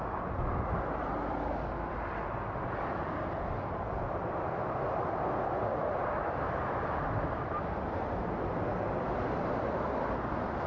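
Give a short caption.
Busy motorway traffic: heavy lorries and cars passing, a continuous rush of tyre noise and truck diesel engines that swells and eases as each vehicle goes by.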